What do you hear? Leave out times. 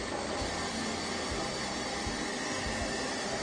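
Commercial stand mixer's motor running steadily, beating batter in its steel bowl.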